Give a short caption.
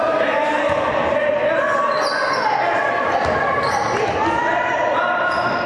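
Basketball game in a large gym: the ball bouncing on the hardwood court amid overlapping shouts from players and spectators, with the hall's echo.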